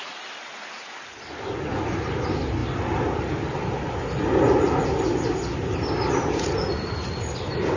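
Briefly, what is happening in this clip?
Bird chirps over faint noise.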